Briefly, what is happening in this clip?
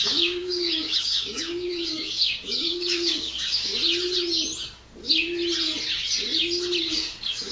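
Birds chirping busily and without pause.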